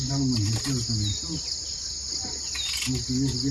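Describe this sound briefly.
A steady, high-pitched chorus of insects runs throughout, faint overall. Over it a man's voice speaks softly in three short stretches, with a few faint clicks.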